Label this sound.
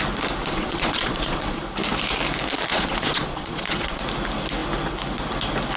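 plastic bag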